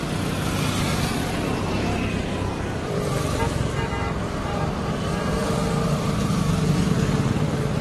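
Highway traffic running past the roadside, a steady hum of engines and tyres that grows a little louder toward the end.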